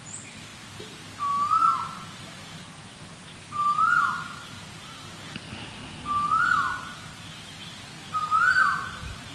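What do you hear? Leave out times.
A bird calling.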